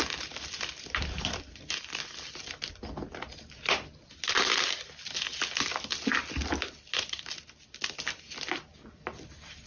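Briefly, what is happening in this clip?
Blocks of SPRI gym chalk being broken and crushed in bare hands: irregular crunching and crumbling, with a few sharp snaps standing out.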